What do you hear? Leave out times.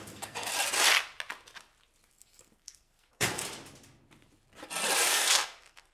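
Steel shovel scraping dirt off a concrete slab: a sharp clink of the blade on the concrete.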